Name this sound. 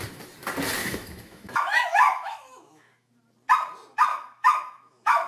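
dog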